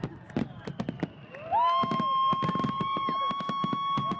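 Fireworks display: many sharp shell bursts and crackling bangs in quick succession. About one and a half seconds in, a high steady tone rises in and holds for about three seconds, over the bangs, then falls away at the end.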